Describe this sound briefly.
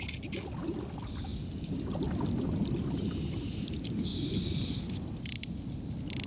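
Underwater ambience: a steady low rumble of moving water with irregular short hissing bursts, the sound of divers' exhaled bubbles.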